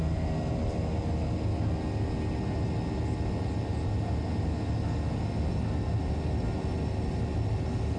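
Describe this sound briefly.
Boeing 737-800's CFM56 jet engines heard from inside the cabin: a loud, steady roar with a deep hum.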